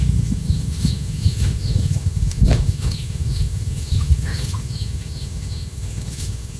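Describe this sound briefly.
Young puppies eating from a shared bowl: faint lapping and smacking with scattered small clicks, over faint, steadily repeating high chirps.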